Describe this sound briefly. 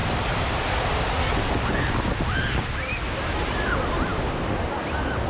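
Sea surf breaking and washing up the sand, with wind rumbling steadily on the microphone.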